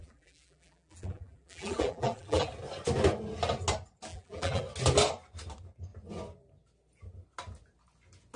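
Dishes being washed by hand in a stainless steel kitchen sink: irregular knocking and clatter of bowls and a plastic basin, busiest from about one and a half to five and a half seconds in, with sparser clinks after. It stops abruptly near the end.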